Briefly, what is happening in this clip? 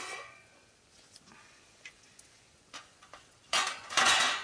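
Metal clatter of a stainless steel stockpot lid being handled as the boiling pot is uncovered.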